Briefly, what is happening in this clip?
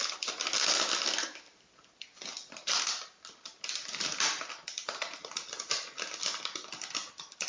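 Crinkling and crackling of a foil-lined plastic snack bag handled in gloved hands, in bursts with short pauses.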